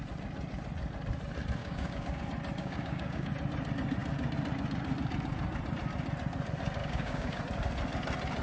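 Small 7-horsepower single-cylinder diesel engine of a walk-behind-style grass-cutting machine running steadily under load as it mows through tall grass, with a fast, even throb.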